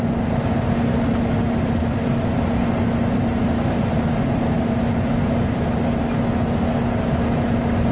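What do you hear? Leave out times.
Inside a 1998 Orion V transit bus under way: the steady drone of its Detroit Diesel Series 50 engine and Allison transmission with road noise and the ventilation fans running.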